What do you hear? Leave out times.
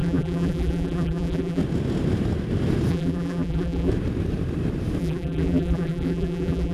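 Touring motorcycle cruising at a steady road speed: a constant low rush of engine, road and wind noise with wind buffeting the microphone, unchanging throughout.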